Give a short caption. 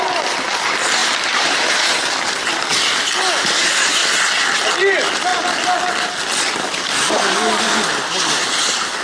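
Ice hockey play on an outdoor rink: skate blades scraping and carving the ice, with scattered clacks of sticks and puck, and players shouting.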